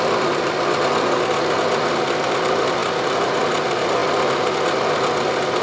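Bridgeport vertical milling machine running steadily, its spindle turning an edge finder while the edge of the workpiece is located.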